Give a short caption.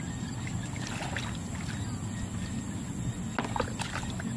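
Water sloshing and splashing now and then, with a few sharp knocks over a steady low background noise.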